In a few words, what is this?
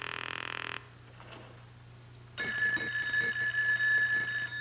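telephone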